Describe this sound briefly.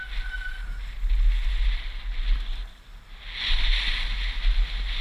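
Santa Cruz V10 downhill mountain bike running fast down a dusty trail, heard from a helmet camera: steady wind rumble on the microphone under the hiss and crunch of tyres on loose dirt and gravel.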